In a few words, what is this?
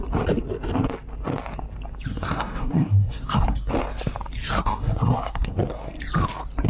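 ice chewing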